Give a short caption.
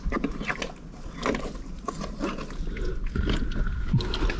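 Thick wet mangrove mud crackling and sucking in short irregular clicks and small knocks as a crab hook and hands dig into a mud crab's burrow.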